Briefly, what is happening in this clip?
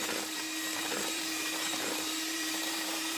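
Handheld electric mixer beating eggs and sugar in a plastic bowl.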